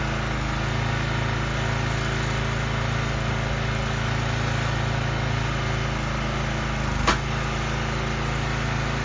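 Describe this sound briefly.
Huskee log splitter's gas engine running steadily.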